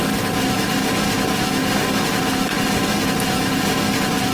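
Chef's knife sawing through a seared steak on a plastic cutting board: faint strokes about once a second, and one sharp metallic clink of knife on fork a little past halfway. Under it runs a steady machine hum.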